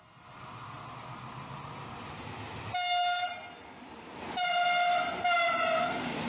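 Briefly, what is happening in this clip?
Freight train locomotive horn sounded as a greeting.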